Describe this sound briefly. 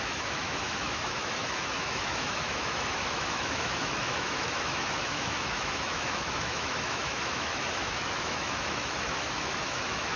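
Steady rain falling, an even hiss of drops hitting the ground and leaves.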